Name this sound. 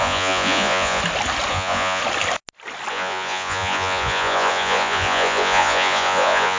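river water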